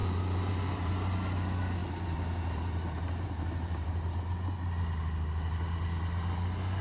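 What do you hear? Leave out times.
Heavy diesel vehicle engine running with a steady low drone.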